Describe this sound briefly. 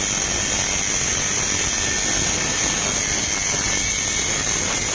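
Angle grinder with a cut-off disc spinning up and cutting into a steel tube, a steady high whine over the grinding.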